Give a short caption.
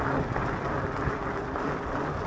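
Electric mountain bike riding over a gravel road: a steady rumble of tyres on gravel mixed with wind buffeting the microphone.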